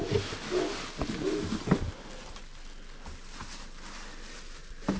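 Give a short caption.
Plastic grocery bags crinkling and rustling as they are lifted out of an insulated delivery bag, while a dog barks at intervals.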